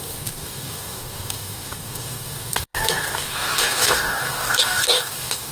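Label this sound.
skimmer and pot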